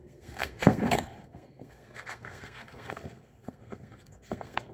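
Pages of a picture book being turned and handled: a loud paper rustle about a second in, then softer crinkles and rustles of the pages.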